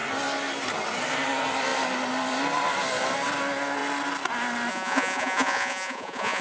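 Rally car engine at high revs on a loose dirt track, its pitch dipping and climbing again several times as the driver shifts and lifts, over the hiss of tyres sliding and spraying dirt.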